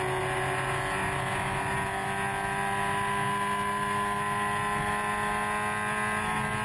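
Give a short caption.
Spec Miata's four-cylinder race engine at full throttle, heard on board.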